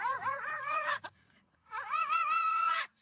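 An animal calling three times, each call drawn out for about a second with a wavering, warbling pitch; the third call starts near the end.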